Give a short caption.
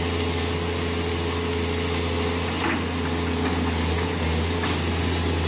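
Kobelco hydraulic excavator's diesel engine running steadily with a low hum, with a few sharp clicks and knocks scattered through.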